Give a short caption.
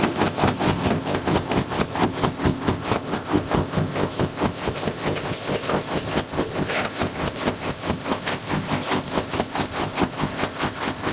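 Fintec 1107 jaw crusher crushing limestone: a steady engine drone under a constant, fast clatter and cracking of rock in the jaws.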